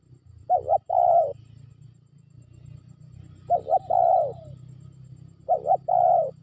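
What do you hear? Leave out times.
Spotted dove cooing.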